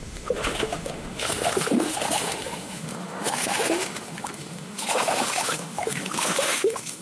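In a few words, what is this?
water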